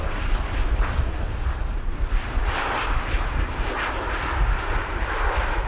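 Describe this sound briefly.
Boeing 737-800 airliner's CFM56-7B jet engines running as it rolls along the runway on landing, over a steady deep rumble.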